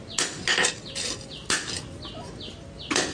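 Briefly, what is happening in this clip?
Hand hammer striking a red-hot leaf-spring steel blade on a round steel anvil post.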